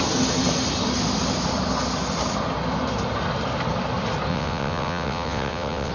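Diesel locomotive's engine running as it hauls a train of passenger coaches past, a steady low rumble growing slowly fainter as the train moves away.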